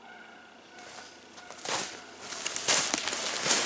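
Footsteps crunching in snow, starting about two seconds in and growing louder.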